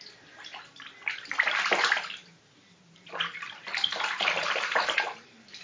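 Cayuga duck splashing the water in a bathtub as it bathes, in two spells: one about one and a half seconds in, and a longer one from about three seconds in lasting nearly two seconds.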